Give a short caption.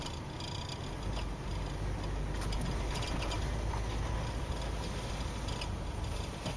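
Car engine and road noise heard from inside a moving car: a steady low rumble, with a few light clicks and rattles.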